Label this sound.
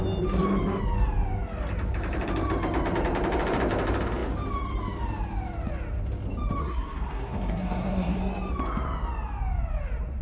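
alarm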